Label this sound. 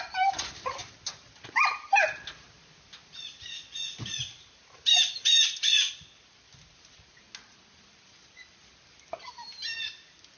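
dog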